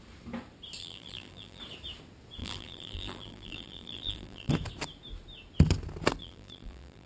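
Baby chicks (Barred Rock and Ameraucana) peeping, a quick run of short high chirps, each dipping in pitch, several a second. Two loud knocks close by, just over a second apart, about four and a half and five and a half seconds in, are the loudest sounds.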